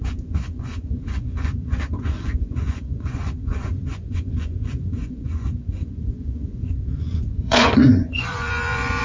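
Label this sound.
beard clipper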